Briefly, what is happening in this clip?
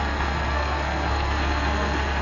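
International 4400's DT466 straight-six turbo diesel idling steadily with a low, even rumble.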